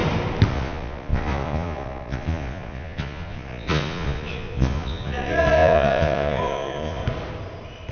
Mont-Saint-Guibert, Belgique - Centre sportif
This is the sportive hall of Mont-Saint-Guibert. This wide hall is used by two villages. This is a great place for sports. Here, a few people are playing volley-ball, as training.